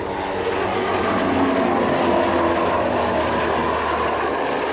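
An NH90 military helicopter flying a low display pass. Its rotor and twin turbine engines make a steady noise that grows a little louder during the first second or two.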